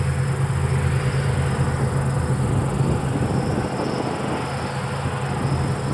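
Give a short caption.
Palesse GS12 combine harvester running steadily while harvesting wheat: a continuous low engine-and-threshing drone with a steady high-pitched whine on top.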